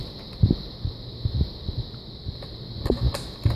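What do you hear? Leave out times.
Soft handling sounds of fingers working at a laptop LCD panel's ribbon cable connector and its adhesive pull tab: a few scattered low thumps and light clicks, over a faint steady high-pitched whine.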